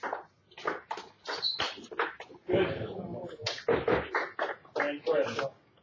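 Table tennis rally: a celluloid ball struck back and forth by bats and bouncing on the table, short sharp clicks about every half second, with a voice-like stretch about halfway through.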